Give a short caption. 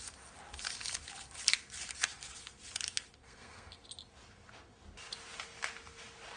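Rummaging through a purse and handling paper money.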